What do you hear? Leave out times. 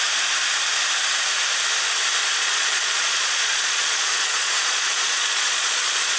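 Big blower fan running with a steady, even whoosh while it cools a 400-watt Peltier module.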